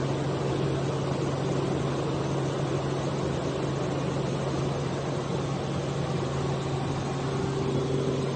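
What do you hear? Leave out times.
Helicopter in flight heard from inside the cabin: the engine and rotors make a loud, steady drone with a constant low hum underneath.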